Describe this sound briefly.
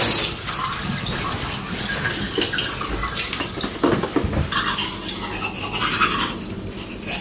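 A kitchen tap runs into the sink while dishes are washed and set in a wire drying rack, with a few knocks of crockery.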